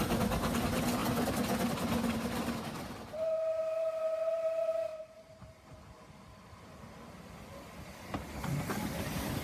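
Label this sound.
steam locomotive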